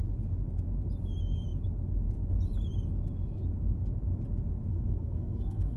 Filey, UK - the dog goes to the beach ...
The dog goes to the beach ... very occasionally we have a dog we take to the beach ... it's a rarity for her ... she gets excited and whimpers ... whines ... trills ... chirrups etc ... the whole way in the back of the car ... recorded with Olympus LS 11 integral mics ...
12 October 2016